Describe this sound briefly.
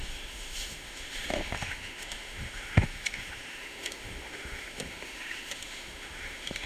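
Kayak paddle strokes splashing into the water one after another.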